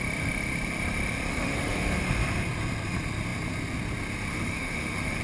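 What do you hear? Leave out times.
KTM 950 Super Enduro's V-twin engine running steadily at road speed.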